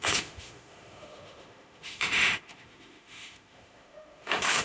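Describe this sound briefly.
Paper pages of a thick notebook being turned by hand, four quick rustles.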